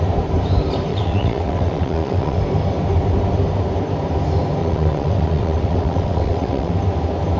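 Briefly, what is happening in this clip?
A steady low rumble, with a few short high bird chirps now and then.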